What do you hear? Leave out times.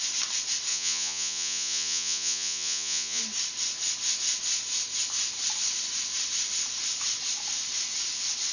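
Dog panting steadily.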